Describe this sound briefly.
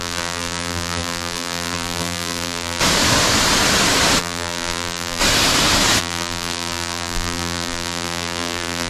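Rushing river water, a steady even hiss.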